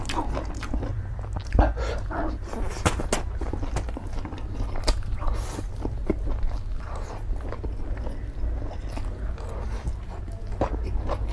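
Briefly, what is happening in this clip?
A person eating saucy black bean instant noodles: slurps as forkfuls are drawn into the mouth, and wet chewing with many short clicks and smacks, over a steady low hum.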